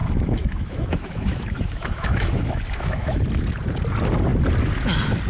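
Wind noise on the microphone and lake water splashing and sloshing against the hull of a Sunfish sailing dinghy as a person climbs out of the water onto its deck, with louder splashes about two and four and a half seconds in.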